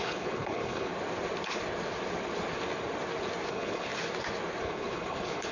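Cardboard and paper packaging handled by hand: a few light taps and rustles, two sharper taps about a half and one and a half seconds in, as an earbud box's inner cardboard tray is lifted out and a small paper packet is pulled from it. Under it runs a steady hum of room noise.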